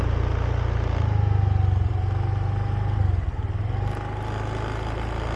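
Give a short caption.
Riding on a Honda Beat scooter: the scooter's engine runs under a steady low rush of wind on the camera's microphone.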